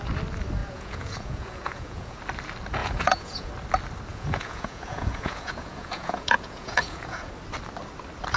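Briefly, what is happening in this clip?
Footsteps on a paved road over a low outdoor rumble.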